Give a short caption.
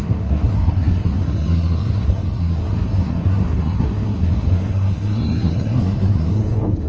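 Yamaha XV950R's air-cooled V-twin engine accelerating, its pitch rising several times as it shifts up through the gears.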